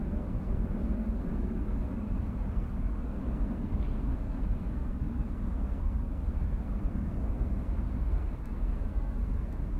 Up on the hill, noisy of all the traffic coming from the city below, planes also.
PCM-M10, SP-TFB-2, binaural.